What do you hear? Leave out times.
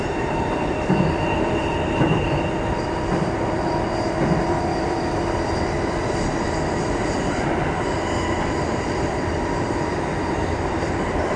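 Kintetsu 2610 series electric multiple unit running at speed, heard from inside motor car Mo 2668: a steady drone of wheels on rail with several steady whining tones from the running gear.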